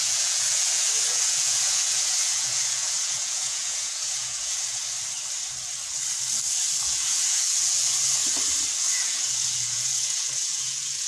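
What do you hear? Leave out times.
Semolina frying in ghee in a wok, sizzling steadily, with hot syrup poured into the pan and stirred through so that the mixture sizzles and bubbles loudly.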